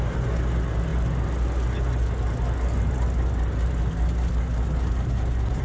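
Sportfishing boat's engine running, a steady low rumble, with a hiss of wind and sea over it.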